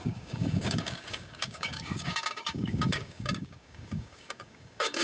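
A titanium canteen with its nested titanium cup and lid being picked up and handled: a run of light metallic clinks and knocks with brief ringing, rustling between them, and a sharper clink near the end.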